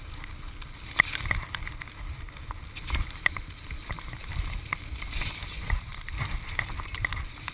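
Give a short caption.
Mountain bike riding fast down a dirt forest trail: tyres rumbling over the ground, with frequent sharp rattles and clacks from the bike over the bumps and wind rushing past.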